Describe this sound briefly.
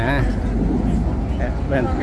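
Pedestrians talking over a steady low rumble of road traffic.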